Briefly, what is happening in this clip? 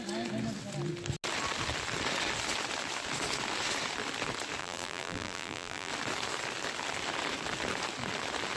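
Steady rain pattering, an even hiss of drops.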